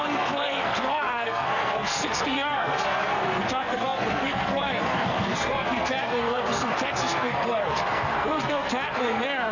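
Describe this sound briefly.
Large stadium crowd cheering and shouting for a home-team touchdown, many voices at once, with frequent sharp bangs standing out in the din.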